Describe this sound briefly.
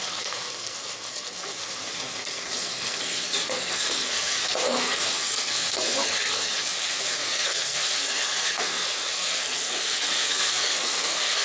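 Sliced onions, green chillies and cashews sizzling in hot oil and ghee in an aluminium pressure cooker, with ginger paste just added.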